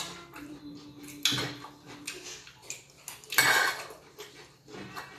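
Metal cutlery scraping and clinking on ceramic plates: a handful of separate short strokes, the two loudest about one and a half seconds in and near three and a half seconds in.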